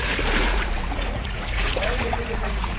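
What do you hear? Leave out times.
Small waves lapping and splashing against shallow coral rocks, over a steady low rumble.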